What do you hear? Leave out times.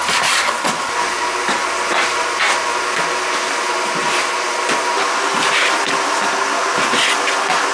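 Irregular light clicks, taps and knocks of hands working with kitchen utensils and food during preparation.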